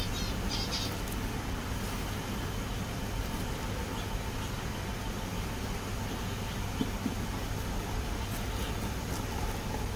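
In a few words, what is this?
corn kernels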